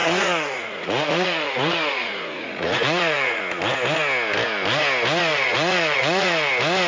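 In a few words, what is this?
chainsaw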